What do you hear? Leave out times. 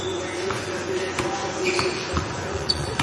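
A basketball is dribbled on an indoor gym floor, bouncing several times. Sneakers squeak briefly on the floor as players move.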